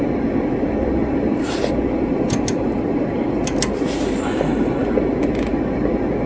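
Steady low hiss, with a few faint, short clicks as the fine-tune knob of a bench signal generator is turned.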